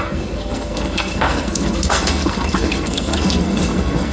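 Tap water running into a stainless steel sink while hands are rinsed under the stream, with a few brief clicks in the first couple of seconds.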